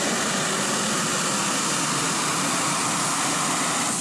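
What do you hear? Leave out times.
A multi-engine, supercharged piston modified tractor idling with a low, even rumble.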